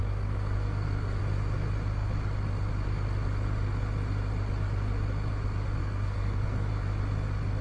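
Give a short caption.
Tractor engine idling steadily, heard from inside the cab.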